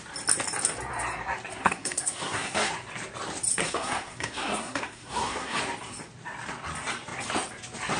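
Two large dogs play-fighting on a carpeted floor: irregular scuffling and jostling with short dog whines and grumbles throughout, and no barking.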